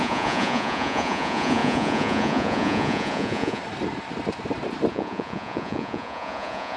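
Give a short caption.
LHB passenger coaches of an express train passing at speed: a steady rush of wheels on rail with clickety-clack over the rail joints.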